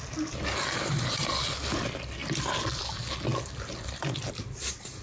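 A spatula stirring wet chopped vegetables in a stainless steel pot, with a wet scraping noise and scattered clicks and taps of the utensil against the pot.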